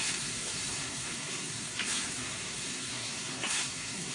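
Food sizzling steadily in a hot pan while it is stirred, with three sharp clacks of a utensil against the pan spread over the few seconds. A steady low hum runs underneath.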